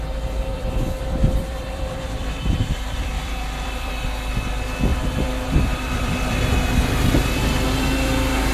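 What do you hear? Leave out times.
Homemade wheel loader's engine running under load as the loader pushes snow with its bucket, its steady drone dipping and rising a little.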